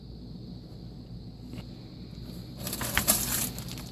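Thin plastic jug being handled close by, crinkling and rustling briefly about three seconds in, over faint room tone.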